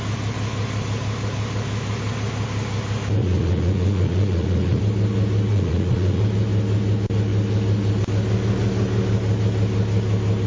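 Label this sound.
truck exhaust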